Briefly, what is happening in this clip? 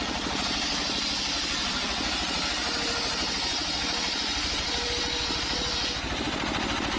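Belt-driven circular sawmill bench running on its stationary engine: a steady mechanical drone with fine rapid pulsing.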